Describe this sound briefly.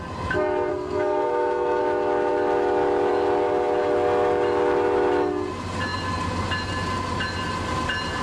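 Norfolk Southern GE Dash 9-40CW diesel locomotive's air horn sounding three long blasts with short breaks between them, over the steady rumble of the locomotive and the train rolling on the rails.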